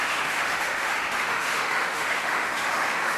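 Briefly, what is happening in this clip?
A brief hush.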